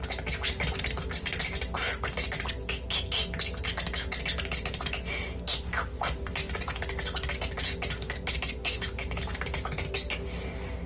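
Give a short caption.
Rapid, irregular tongue clicks and clicking mouth sounds with a few short vocal snippets: light language being vocalised. A faint steady hum lies under it.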